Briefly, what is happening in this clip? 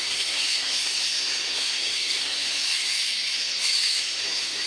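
Covered hopper cars of a freight train rolling past close by: continuous wheel-on-rail rumble with a steady high-pitched squeal from the wheels.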